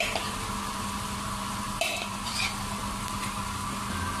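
Chicken and masala sizzling gently in a steel karahi while a steel spoon spreads yogurt over it, the spoon knocking sharply against the pan three times.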